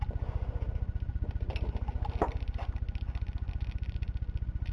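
High-voltage arc from a CRT TV's flyback transformer, drawn off its anode lead with a screwdriver: a steady, rapidly pulsing buzz with sharp crackling snaps, loudest about halfway through.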